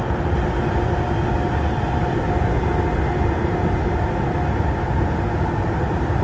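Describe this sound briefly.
Inside a Siemens VAL 208 rubber-tyred automated metro car running at speed: a steady rumble of the tyres on the track, with a few steady whining tones from the running gear over it.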